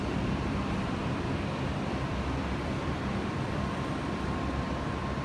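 Aerial tram cabin arriving at its base station on its cables: a steady mechanical hum and rumble from the tramway. A faint steady whine joins about three seconds in.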